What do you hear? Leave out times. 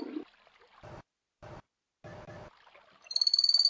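Phantasmal poison frog (Epipedobates tricolor) calling.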